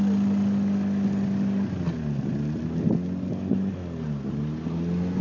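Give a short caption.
Car engines revving.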